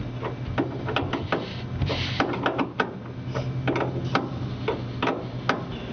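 Irregular sharp clicks and light knocks of hand and tool work on a biplane's airframe beside the engine, over a steady low hum.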